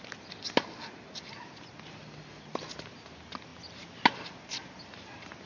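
Tennis ball struck by rackets during a rally on a wet hard court: two loud hits about three and a half seconds apart, with fainter knocks between them from the ball bouncing.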